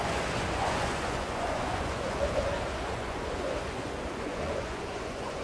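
Blizzard wind blowing over the microphone: a steady rushing noise.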